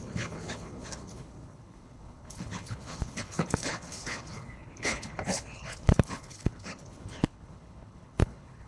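Staffordshire bull terrier panting in quick irregular breaths, with a few sharp clicks that are the loudest sounds, one about five and a half seconds in and one near the end.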